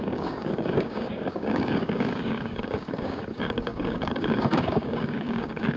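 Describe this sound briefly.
Experimental noise / musique concrète: a dense, continuous rumbling and rustling texture of amplified sound, thick with small clicks and crackles, loud throughout with no steady pitch.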